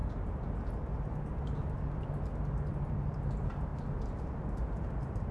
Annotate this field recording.
dropping water in the cacophony of cityscape